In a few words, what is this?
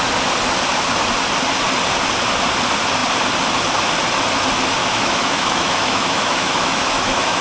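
stream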